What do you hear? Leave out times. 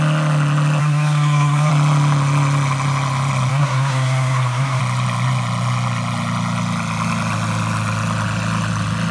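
Lamborghini Aventador's V12 engine on a cold start.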